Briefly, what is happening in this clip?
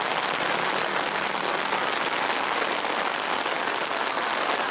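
Heavy rain falling, a steady dense hiss of pattering drops.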